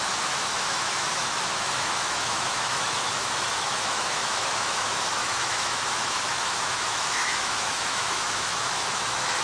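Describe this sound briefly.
Water falling steadily down a stepped stone cascade and spilling over a low stone weir: an even, unbroken rush.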